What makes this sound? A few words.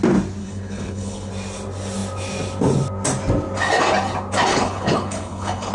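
knocking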